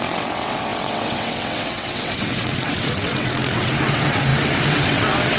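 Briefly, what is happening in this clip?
Engines of several mini dwarf race cars running as they lap a dirt oval, the sound swelling and fading as the cars come by.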